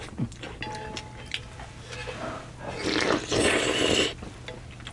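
A person slurping ramen noodles with a loud, hissing draw of air lasting about a second and a half, after a few small clicks of chewing and utensils.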